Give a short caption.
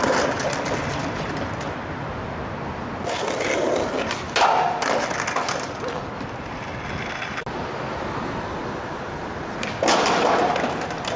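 Skateboard wheels rolling over rough asphalt, broken several times by sharp clacks of the board popping and landing.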